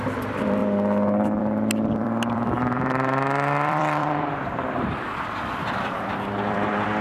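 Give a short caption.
Modified cars driving past one after another, among them a VW Jetta, a Mk1 VW Caddy pickup and a Mitsubishi Lancer Evolution.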